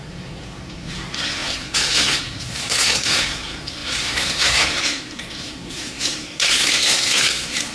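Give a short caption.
Hands scooping and stuffing crisp sun-dried preserved radish greens (meigancai) into plastic bags: irregular dry rustling and crackling of the leaves with plastic bag crinkling.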